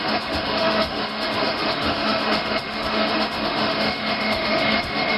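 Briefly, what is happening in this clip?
KitchenAid tilt-head stand mixer running steadily on high speed, beating egg whites and sugar into meringue in a stainless steel bowl.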